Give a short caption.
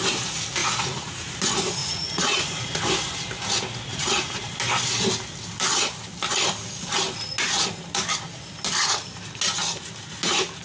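Metal spatula scraping and stirring a thick mixture of grated fresh coconut and condensed milk in a metal kadhai.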